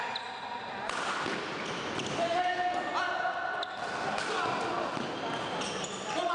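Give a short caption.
Badminton doubles rally in a sports hall: a string of sharp racket strikes on the shuttlecock, with footfalls and shoes squeaking on the court floor, over a steady murmur of voices in the hall.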